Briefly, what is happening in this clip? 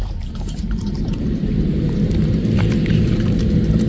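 A dog chewing and biting into a raw chicken quarter with yam puree, in short wet clicks and crunches.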